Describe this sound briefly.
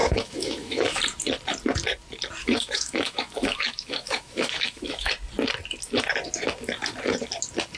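Close-miked wet chewing and mouth smacks of someone eating creamy shrimp fettuccine alfredo: many quick, irregular sticky clicks.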